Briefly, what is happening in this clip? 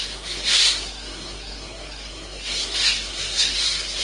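Thin plastic carrier bag rustling and crinkling in three bouts as a cat paws and bites at it.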